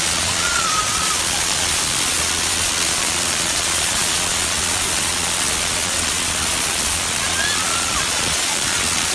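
Large waterfall pouring down close by: a loud, steady rush of falling water.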